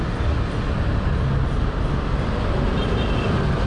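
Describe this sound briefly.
Busy city street traffic: a steady low rumble of cars and buses running close by.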